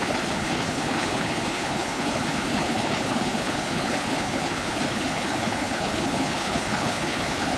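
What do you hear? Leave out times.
Small waterfall rushing steadily, an even unbroken wash of falling water.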